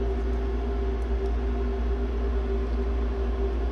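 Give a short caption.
Steady hum of a powered-up CNC milling machine, a held mechanical drone with a few steady tones over a low hum.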